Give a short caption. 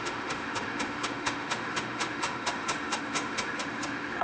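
Chef's knife chopping fresh dill on an end-grain wooden cutting board.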